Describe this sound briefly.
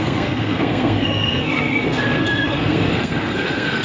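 Diesel locomotive running slowly past at close range while being shunted, its engine running, with several short high squeals and clicks from its wheels on the rails.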